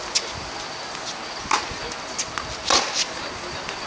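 Tennis balls struck by rackets and bouncing on a hard court: a few sharp pops, the loudest nearly three seconds in.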